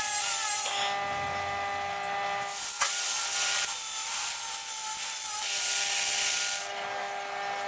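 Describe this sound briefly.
Proxxon long-neck angle grinder running with a steady whine, its sanding disc grinding into a wooden hull block in four loud passes. Between the passes only the motor's whine is heard.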